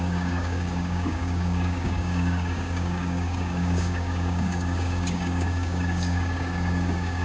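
Steady electric hum of a running 12-volt marine air-conditioning system and its seawater pump, with a faint throb about once a second.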